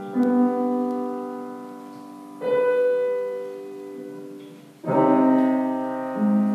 Nida, Lithuania - Lutheran Church Interior
Recordist: Anita Černá
Description: Interior of the brick Lutheran Church. Piano playing and people inside the church. Recorded with ZOOM H2N Handy Recorder.